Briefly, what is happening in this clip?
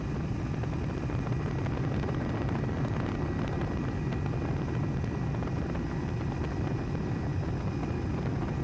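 Helicopter cabin noise in flight: the engine and rotor drone steadily and loudly, strongest in the low range, with a couple of faint steady high whines above it.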